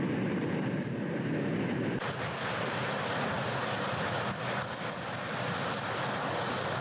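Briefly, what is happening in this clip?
Ocean surf breaking and washing in, a steady rushing noise with some wind on the microphone.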